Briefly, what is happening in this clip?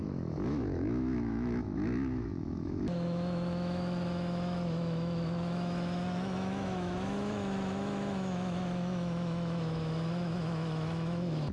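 Honda CRF450R dirt bike's single-cylinder four-stroke engine running hard, heard from on the bike.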